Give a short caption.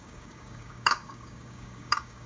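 A wooden spoon stirring chicken curry in a metal pot: soft, wet stirring with faint taps against the pot.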